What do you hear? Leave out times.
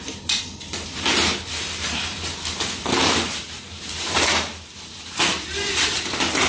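Box cutter slicing and scraping through bubble-wrap packing.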